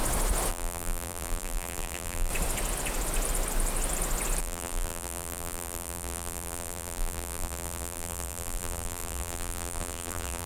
Arribas do Douro em Sao Joao das Arribas. Mapa Sonoro do rio Douro Cliffs in the river Douro. Douro River Sound Map